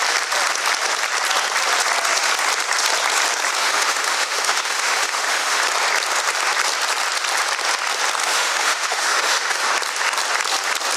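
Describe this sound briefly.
Audience applauding, steady and dense clapping.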